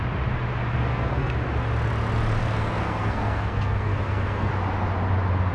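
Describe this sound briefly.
Street traffic.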